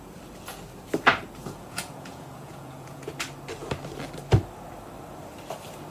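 Scattered clicks and knocks from hands handling objects on a desk, several in all, the loudest a bit over a second in and again about four and a half seconds in.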